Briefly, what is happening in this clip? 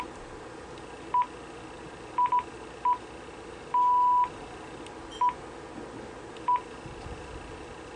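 Key tones of a Panasonic KX-TG9471 cordless phone base: short beeps at one pitch, one for each button press, coming at irregular intervals as the menu keys are pressed.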